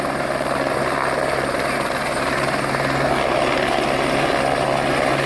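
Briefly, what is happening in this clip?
Light helicopter hovering low over water while dipping its firefighting bucket, a steady loud rotor chop over engine noise.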